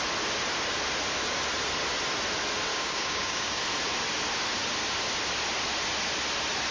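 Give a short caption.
Loud, steady static hiss with a faint steady tone running through it, switching on and off abruptly; no engine revving or voices can be made out in it.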